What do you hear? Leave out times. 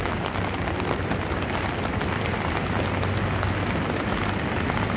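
Steady rain falling on wet pavement and water, a constant hiss with no distinct events.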